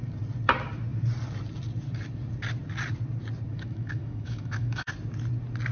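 Butter knife scraping mashed avocado across a slice of toasted bread in a run of short, irregular strokes, with a sharper knock about half a second in.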